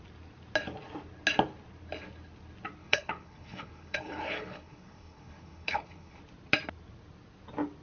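Dishes and cutlery clinking and knocking in a kitchen: about eight sharp clinks spread irregularly over several seconds, with a short scraping, rustling stretch near the middle.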